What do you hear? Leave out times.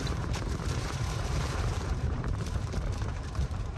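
Heavy rain on a moving car's roof and windshield, heard from inside the cabin over a steady low road and engine rumble.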